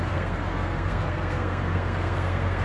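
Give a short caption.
Steady drone of a ship's running machinery: a constant low hum under broad even noise.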